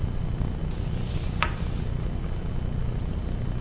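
Steady low room hum, with a short faint tick about one and a half seconds in.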